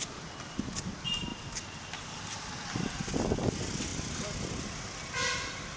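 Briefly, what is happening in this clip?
Street traffic: several short vehicle horn toots.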